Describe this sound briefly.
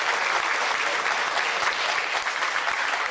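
Audience applauding.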